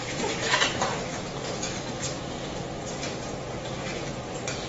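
Puppies suckling at their nursing mother: faint, scattered wet clicks and smacks, the loudest right at the start.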